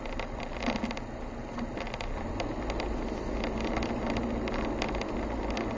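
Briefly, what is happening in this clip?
Toyota car driving along a narrow paved road, heard from inside the cabin: a steady low engine and tyre rumble with occasional knocks and rattles.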